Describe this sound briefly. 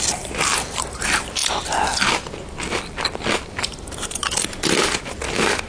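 Crunchy chips being bitten and chewed close to the microphone.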